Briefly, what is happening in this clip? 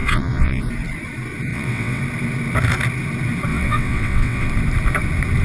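Car driving along snow-covered streets.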